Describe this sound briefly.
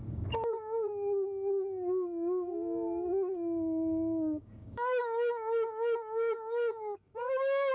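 Irish Wolfhound howling, its "singing".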